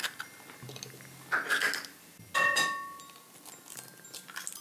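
Eggs being cracked on the rim of a mixing bowl and broken into it: a few sharp taps. The loudest, about halfway through, sets the bowl ringing briefly.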